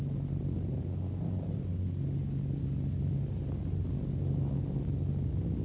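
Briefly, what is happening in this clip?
Piston engines of a multi-engine bomber running steadily in flight, a constant low drone heard from inside the aircraft.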